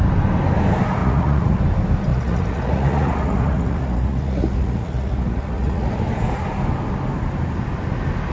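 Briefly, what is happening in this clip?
Steady low rumble of road and tyre noise from a car driving along a city street.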